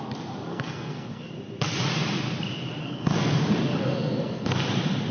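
A volleyball being struck during a rally: a few sharp hits roughly a second and a half apart, each ringing on in the large, echoing gym hall, over a steady background hum.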